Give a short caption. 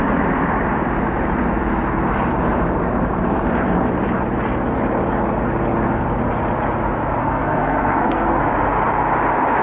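Radial piston engines of Yak-52 and Yak-54 aerobatic aircraft droning overhead, swelling and fading with rising and falling pitch as the planes manoeuvre.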